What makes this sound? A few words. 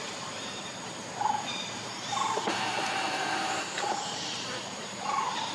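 animal calls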